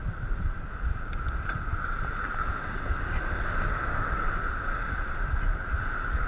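Riding a bicycle on 700x35 Specialized Nimbus Armadillo tyres: wind rumbling on the microphone over a steady mid-pitched hum of the tyres rolling on the road, with a few faint clicks.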